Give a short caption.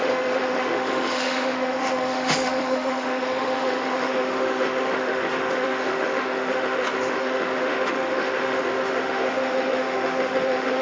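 Homemade electric motor on a converted lawnmower running with a steady hum.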